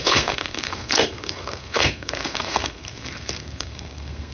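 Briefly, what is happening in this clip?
Hands squeezing and kneading a large mass of fluffy, glossy slime, giving irregular sticky crackles and pops as trapped air bursts, with a couple of short pauses.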